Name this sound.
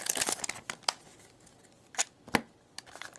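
foil wrapper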